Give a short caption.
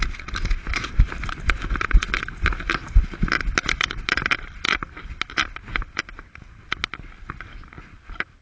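Handling noise on a camera strapped to a walking Alaskan malamute's back.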